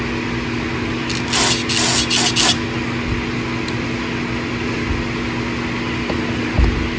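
Aerosol carburetor cleaner sprayed through a thin straw into a clogged small-engine carburetor jet: a quick run of short hissing spurts about one and a half seconds in, then one more short spurt near the end. A steady low hum lies underneath.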